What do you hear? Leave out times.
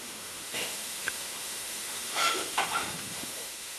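Raw ground-chuck burger patties sizzling on a hot Weber kettle grill grate over the fire as they are laid on with a metal turner, with several short scrapes and taps of the turner.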